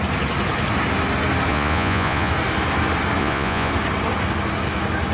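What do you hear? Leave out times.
An engine running steadily.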